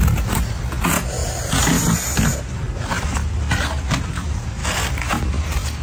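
Rustling and light scraping of clothing as a baby monkey climbs about on a person's lap, with scattered small clicks and a longer rustle about one and a half seconds in, over a low steady hum.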